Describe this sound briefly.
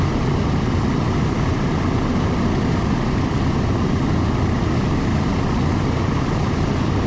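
The four Wright R-3350 radial engines of a Boeing B-29 Superfortress running steadily on the ground, a loud, even propeller rumble.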